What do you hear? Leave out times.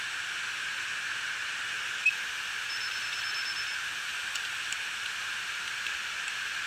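Seagate Barracuda 7200.11 hard drive running with its cover removed, platters spinning with a steady whine.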